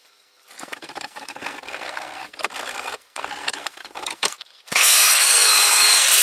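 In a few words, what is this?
angle grinder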